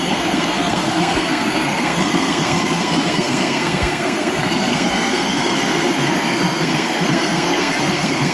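Steady rushing of a shallow stream over stones.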